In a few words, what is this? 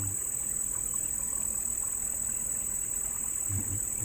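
crickets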